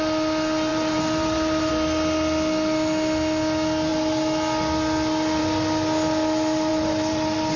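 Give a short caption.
Steady machine hum from shop equipment: a constant drone with several fixed tones that does not change.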